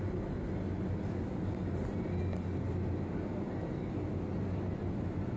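Steady low hum of supermarket refrigerated display cases and ventilation, with a few faint clicks as a plastic food tray is handled into a plastic shopping basket.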